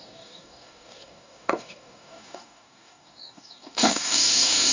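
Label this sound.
cordless drill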